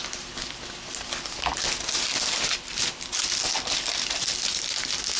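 Irregular crinkling and rustling as a stitching project and its chart are picked up and handled, with one short knock about one and a half seconds in.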